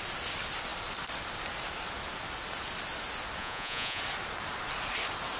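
Insects buzzing: a high, hissing drone that swells and fades in three bursts of about a second each, with a few faint clicks from pistol and holster handling. No gunshot.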